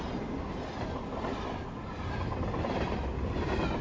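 A train running on rails: a steady rumble with the clatter of its wheels.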